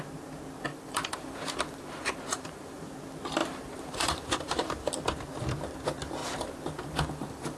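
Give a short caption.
Irregular light clicks and taps from a small screwdriver, fingers and the plastic keyboard and chassis of an HP ProBook 640 G1 laptop being handled, as the keyboard is held down and its screws are driven in from the underside.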